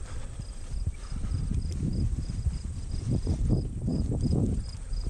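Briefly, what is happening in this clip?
Footsteps of a hiker walking on a mowed grass path, with low rumbling on the microphone.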